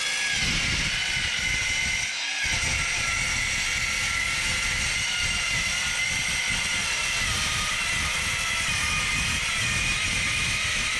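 Electric power tool cutting metal stock, a steady motor whine over the rough grind of the cut, which eases off briefly about two seconds in.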